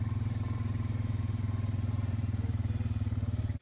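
Engine of a small motor vehicle running at a steady speed as it is ridden, a low, fast-pulsing drone. It cuts off suddenly near the end.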